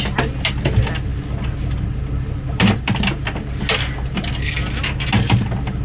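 Scattered knocks, clicks and rustling as a freshly caught burbot is handled on the fish-house floor, with one louder knock about three seconds in, over a steady low hum.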